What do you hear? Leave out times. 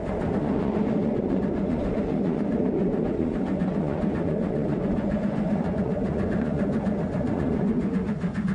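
BR Standard Class 5 steam locomotive 73156 running while hauling its train, heard on board the engine: a loud, steady running noise.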